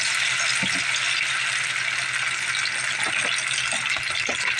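Oarfish pieces sizzling steadily in hot oil in a frying pan, with a few short clicks scattered through.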